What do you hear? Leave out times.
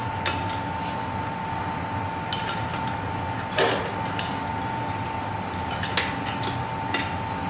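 Steel wrenches clinking and tapping against the flange bolts and nuts of a pump's rubber expansion joint as they are fitted and tightened: irregular, scattered metallic clinks over a steady hum.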